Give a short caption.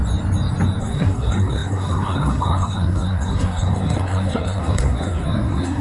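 Backyard chicken-run ambience: a steady high insect trill, typical of crickets, over a constant low hum.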